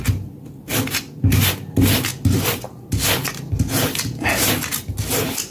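Flat metal blade rubbed repeatedly across a foil yogurt-cup lid lying on a table, pressing it flat: a series of short scraping strokes, about two a second.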